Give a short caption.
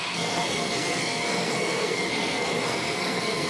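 F-16 jet engine noise on a flight line.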